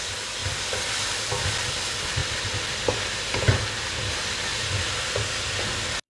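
Grated onion sizzling in hot oil in a steel pot, being fried to a light brown, with a wooden spatula stirring and scraping against the pot. The sound cuts off suddenly near the end.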